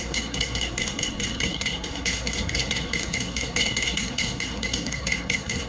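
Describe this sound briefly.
A utensil stirring egg yolks in a ceramic mug, with fast, steady clinking and scraping against the mug's sides.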